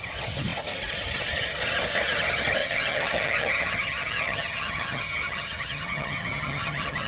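A remote-control toy jeep's small electric motor and plastic gears whining as it drives across grass: a steady high whine that wavers in pitch and stops just after the end.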